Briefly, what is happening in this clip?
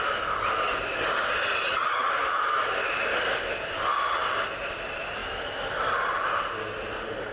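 Tamiya M05 Ver.II PRO radio-controlled cars' electric drivetrains whining as they lap the track, the whine swelling and fading several times as the cars pass.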